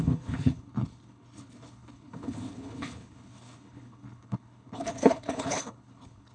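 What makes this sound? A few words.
metal parts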